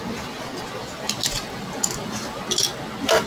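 A few light clicks and taps of small craft tools handled on a tabletop, ending in one sharper click shortly before the end.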